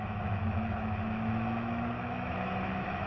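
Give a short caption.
Citroën C2 rally car's engine running hard at steady revs under a haze of road and wind noise.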